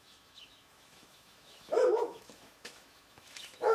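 A dog barks twice, once about two seconds in and again near the end.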